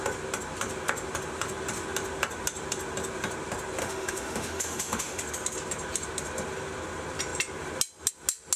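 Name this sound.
hammer tapping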